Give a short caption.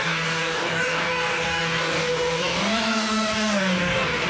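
Electric motors and propellers of an FPV quadcopter whirring steadily.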